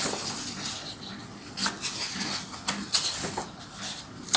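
Paper pages of a paperback coloring book being turned and smoothed flat by hand: soft rustling broken by several sharp paper crackles.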